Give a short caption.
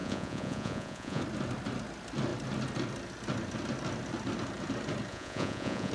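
Farm tractor engine running steadily as the tractor drives slowly past, pulling a trailer.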